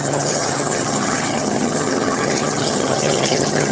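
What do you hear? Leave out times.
Robinson R44 Raven II helicopter running, its six-cylinder Lycoming piston engine and rotor giving steady humming tones over blade noise.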